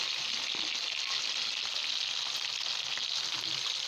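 Fish frying in hot oil in a pan: a steady sizzle full of small, rapid crackles.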